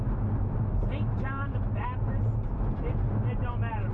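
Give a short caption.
Steady low drone of a full-size van's engine and tyres heard from inside the cab while it cruises at highway speed, with a man's voice speaking in short bursts over it.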